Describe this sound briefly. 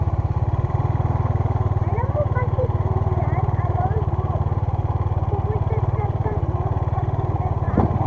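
Small motorcycle engine running steadily while being ridden at low speed over a rough dirt road.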